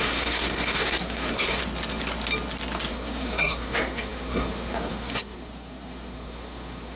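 Plastic bag of bean sprouts crinkling and the sprouts rustling as they are shaken out into a tagine and pressed down by hand, with many small crackles and clicks and a louder crinkle just after the start. The sound cuts off about five and a half seconds in, leaving a faint hiss.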